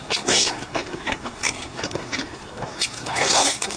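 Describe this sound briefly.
Close-miked eating sounds of biting into and chewing a sauce-coated fried chicken drumstick: irregular wet mouth clicks and smacks.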